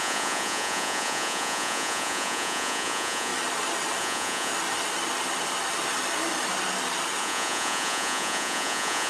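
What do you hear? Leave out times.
Hair dryer blowing at full power: a loud, steady rush of air with a low motor hum, starting suddenly.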